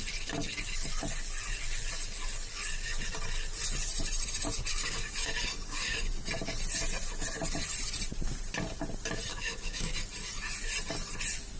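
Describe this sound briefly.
Butter melting and sizzling in a hot flat pan while a spatula spreads it, with frequent light scrapes and taps of the spatula on the pan.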